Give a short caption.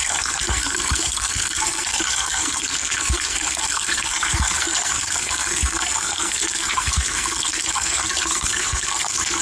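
Small, shallow woodland stream trickling, bubbling and gurgling over and between rocks.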